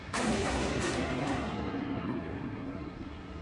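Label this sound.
rifle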